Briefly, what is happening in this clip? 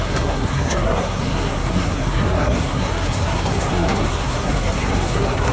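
International Harvester 55W baler working at full operation, with a tractor engine running steadily. The baler is being fed loose hay. Faint knocks can be heard from its machinery.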